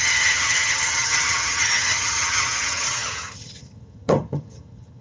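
Battery-powered electric pepper mill grinding pepper, a steady whirring motor that stops about three and a half seconds in. A single sharp knock follows as the mill is set down on the counter.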